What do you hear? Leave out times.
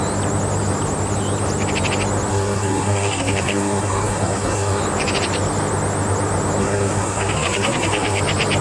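Insects chirping in short, rapid buzzing trains that come and go irregularly, over a steady low hum.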